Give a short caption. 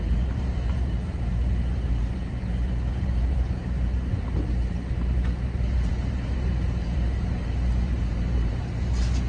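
Steady low rumble of outdoor background noise.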